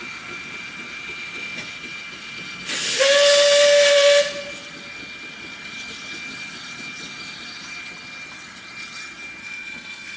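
Bagnall saddle tank steam locomotive sounding its whistle once: a sudden rush of steam hiss, then a short single-pitch blast of about a second that cuts off.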